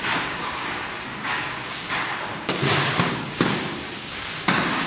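A cooking utensil stirring food in a pot: a series of dull knocks and scrapes against the pot, coming roughly every half second to a second.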